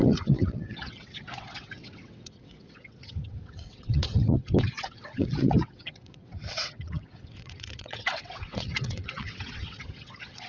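Shallow water and wet mud trickling, dripping and splashing as hands handle a monofilament gill net with fish caught in it, with scattered crackling clicks from the net and grass. A few louder thuds come about three and a half to five and a half seconds in.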